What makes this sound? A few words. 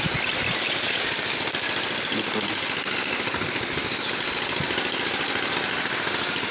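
ambient noise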